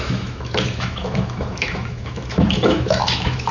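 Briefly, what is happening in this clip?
Water splashing in irregular bursts as hands are rinsed under running water, over a steady low room hum.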